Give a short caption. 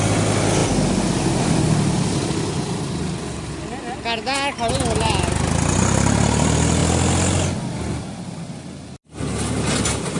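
Swaraj 855 tractor's three-cylinder diesel engine running as it drives through a shallow river, water churning around its wheels.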